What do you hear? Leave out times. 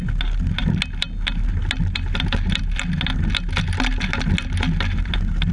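Steady rumble and rattling picked up by a camera mounted on a rowing double scull under way, with constant small clicks through it.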